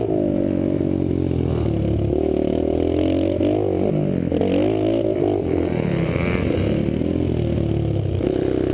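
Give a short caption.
Small single-cylinder four-stroke pit bike engine, heard from on board, revving up and falling back again and again as it is ridden hard through the turns of a dirt track.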